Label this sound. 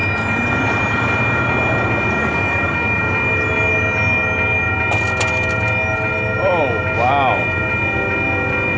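crossing bell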